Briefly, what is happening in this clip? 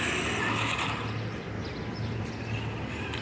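Toy RC truck's small electric motor whining as it drives across asphalt, the thin whine shifting in pitch with its speed, over a steady low hum.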